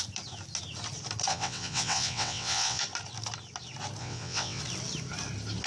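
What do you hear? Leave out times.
Scissors snipping through a plastic container: a run of irregular sharp snips. Chickens cluck faintly in the background.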